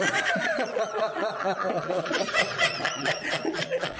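Several people laughing and giggling together, voices overlapping in quick bursts.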